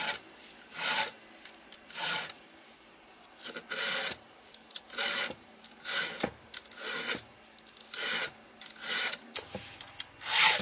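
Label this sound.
scraping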